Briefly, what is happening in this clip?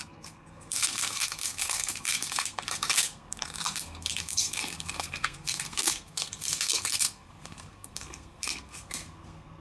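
A KitKat bar's wrapper being torn open and its foil inner wrap crinkled as the bar is slid out.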